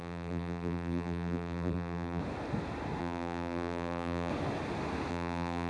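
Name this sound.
wind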